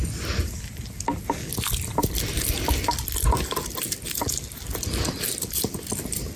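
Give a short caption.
Raw chicken breast being sliced with a cleaver and pulled open by hand: faint wet squishing and small clicks.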